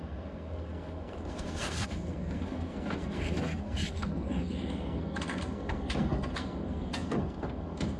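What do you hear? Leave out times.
Scattered metallic clicks and clatter of hand tools as a socket extension is fitted back onto a wrench, over a steady low hum.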